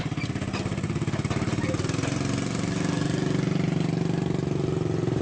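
Vehicle engine running at a steady pulsing beat, growing louder about two and a half seconds in, with one sharp knock near the start.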